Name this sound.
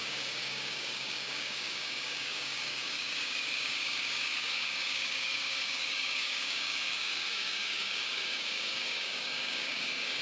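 saw motor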